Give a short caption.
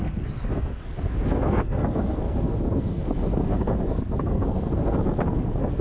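Wind buffeting the microphone in gusts, over the steady rush of the Niagara River rapids and the Horseshoe Falls.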